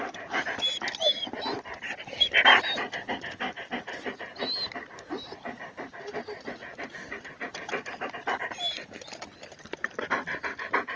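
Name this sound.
dog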